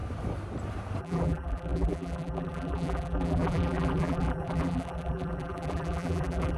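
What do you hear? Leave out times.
Komatsu crawler bulldozer's diesel engine running under load as its blade pushes gravel, with its steel tracks clanking and stones crunching.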